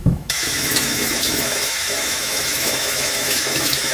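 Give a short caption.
Kitchen tap running into a stainless steel sink, water splashing over hands.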